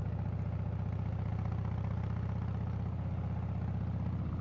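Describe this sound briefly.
Harley-Davidson Breakout's V-twin engine running steadily under way, heard from the rider's seat.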